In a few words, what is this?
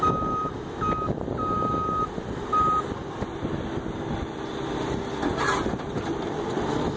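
track loader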